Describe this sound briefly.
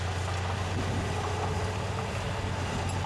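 Diesel engine of heavy road-building machinery running steadily.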